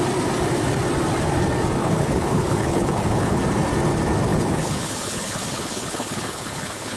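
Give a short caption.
Steady, dense engine noise of a rescue craft running during a night sea search.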